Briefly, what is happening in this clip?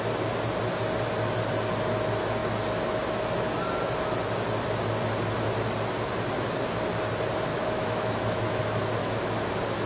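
Steady room noise: an even hiss with a low hum and a faint constant mid-pitched tone, unchanging throughout.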